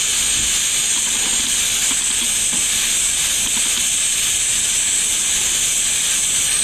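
Gas-powered hot air gun hissing steadily as it blows hot air onto a small capacitor on a circuit board.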